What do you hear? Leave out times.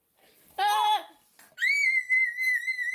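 A child's short, loud cry falling in pitch.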